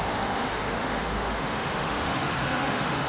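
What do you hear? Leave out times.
Street traffic: a vehicle passes.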